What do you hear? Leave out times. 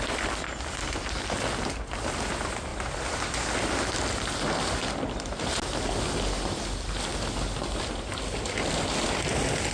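Old polythene polytunnel cover being dragged off its frame.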